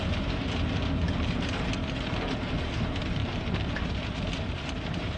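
Car moving slowly, heard from inside the cabin: a steady low engine and road hum under an even hiss of rain hitting the windshield and roof, with faint scattered ticks of drops.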